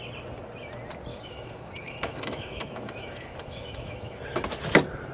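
A few light clicks and taps from an adjustable wrench and the negative cable clamp being worked off a car battery post, with a sharper clack about four and a half seconds in, over a quiet outdoor background.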